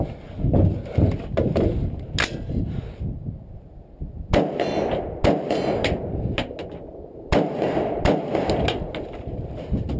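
Four loud gunshots in two pairs: the first about four and a half seconds in with the next a second later, then two more about three seconds after that, less than a second apart. Lighter knocks and clatter come in the first couple of seconds.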